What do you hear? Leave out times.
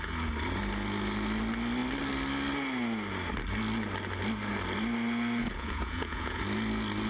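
Pit bike engine at full race pace, picked up close by a handlebar-mounted camera: it revs up and falls off again and again with the throttle and gear changes.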